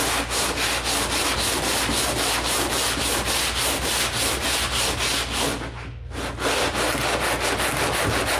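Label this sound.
sanding board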